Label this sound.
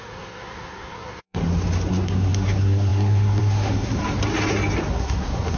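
stroller wheels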